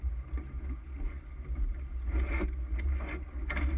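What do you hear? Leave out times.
A sailboat under way, heeled under sail: water rushing along the hull, with wind buffeting the microphone in a steady low rumble.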